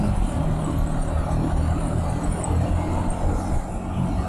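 Yamaha MT-15's single-cylinder engine running at a steady pace while riding, with road and wind noise.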